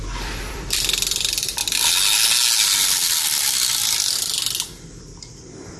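Spinning fishing reel being cranked by hand: a fast, dense run of fine ratchet-like clicks from its gearing that starts suddenly about a second in, grows louder, and stops abruptly near five seconds.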